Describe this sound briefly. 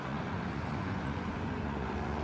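Boeing 737-800 with CFM56 turbofan engines flying over, heard as a steady distant jet roar with a slowly wavering tone.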